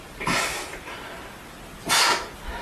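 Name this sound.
breathing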